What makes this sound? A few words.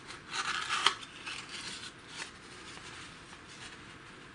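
cardboard box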